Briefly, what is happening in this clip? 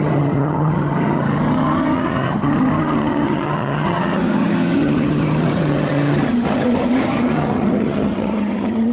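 Holden HQ Monaro V8 rally car driven hard past in several passes, its engine note climbing and dropping as it accelerates and shifts.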